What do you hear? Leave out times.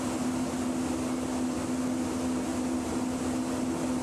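Steady hum of a stationary Muni Metro light rail vehicle's onboard equipment, heard from the cab, with one strong low hum tone over an even whir.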